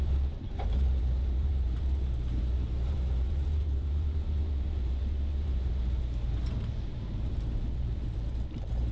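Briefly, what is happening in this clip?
Kaiser Jeep M715's original Tornado 230 overhead-cam straight-six running as the truck drives a tight wooded trail, heard from the cab.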